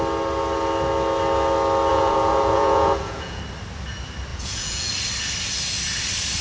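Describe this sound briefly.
Amtrak passenger train's air horn sounding two long blasts as the train approaches. After the blasts, the rumble and rail noise of the train build steadily.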